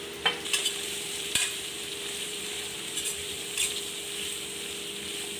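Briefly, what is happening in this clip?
Mixed vegetables sizzling in a nonstick kadai as they are stirred, with a few sharp knocks and scrapes of the spoon against the pan, over a steady low hum.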